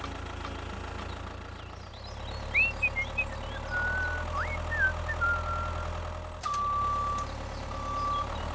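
Tractor engine running steadily with a low rumble. There are a few short chirping glides in the middle, and near the end a high steady beep sounds three times, like a reversing alarm.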